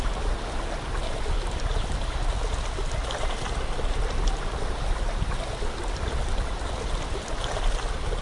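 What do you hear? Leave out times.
Steady rushing noise of flowing water, heavy in low rumble.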